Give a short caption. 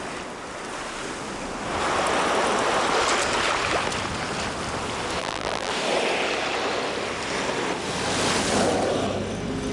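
Open sea with wind on the microphone and water splashing as North Atlantic right whales roll at the surface.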